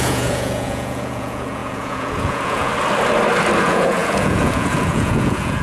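Road and wind noise heard from a moving car: tyre and engine rumble with wind buffeting the microphone, getting louder about three to four seconds in.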